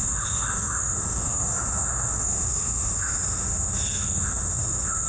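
Steady, high-pitched insect chorus, with a few faint short chirps scattered through it.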